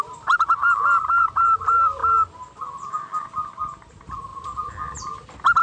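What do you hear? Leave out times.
Zebra dove (perkutut) singing.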